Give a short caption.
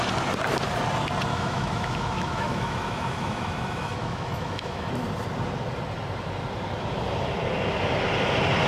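Road and traffic noise heard from inside a car crawling in a highway jam, with a semi-trailer truck alongside.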